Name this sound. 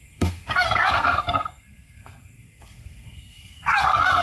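turkey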